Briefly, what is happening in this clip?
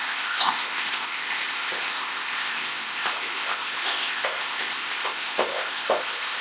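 Tamarind and jaggery boiling in water in a frying pan, a steady bubbling hiss.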